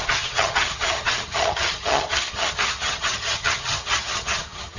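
Large rusty hand saw cutting through a cardboard box of dry spaghetti, in fast back-and-forth strokes of about four a second.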